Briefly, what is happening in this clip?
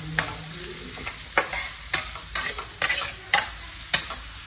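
Metal spatula stir-frying sliced lemongrass in a wok.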